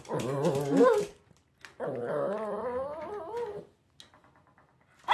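Toy poodle whining in two long, wavering cries, the second about two seconds long. A single sharp knock comes near the end.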